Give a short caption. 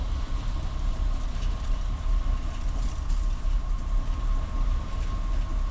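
Mercedes-Benz Citaro city bus cruising at motorway speed: a steady, heavy low rumble of its 7.7-litre diesel engine and tyres on the road, with a faint steady whine.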